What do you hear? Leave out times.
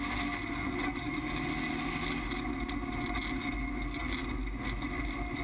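Subaru Impreza rallycross car racing, heard from inside the cockpit: the engine runs hard under load.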